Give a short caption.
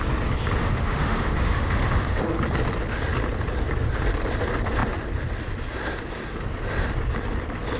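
Mountain bike running fast down a rough downhill trail.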